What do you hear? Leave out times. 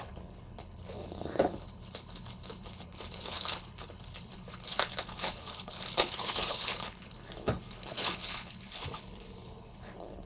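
Trading cards and plastic card sleeves and holders being handled: rustling and crinkling broken by many light clicks and taps.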